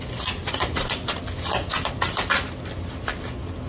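A deck of tarot cards being handled in the hand: irregular light clicks and snaps of cards being flicked and pulled from the deck, thinning out in the last second or so.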